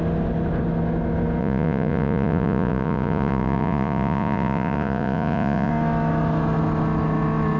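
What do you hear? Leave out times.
Car engine running at a steady speed while driving.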